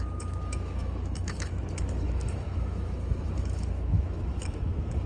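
Steady low rumble of wind on the microphone, with a few faint light clicks and a thin high tone that fades away about half a second in.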